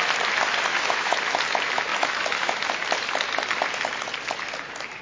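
Indoor show audience applauding, with regular claps about four or five a second standing out from the general clapping. The applause dies away toward the end.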